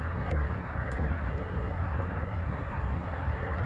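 Three sharp clicks from a manual caulking gun's trigger as a bead of caulk is pressed out, over a steady low hum.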